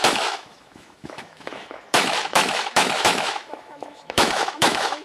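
Pistol shots fired in quick strings of two to four, a fraction of a second apart, with short pauses between strings as the shooter moves between targets. Each shot is a sharp crack with a brief ring after it.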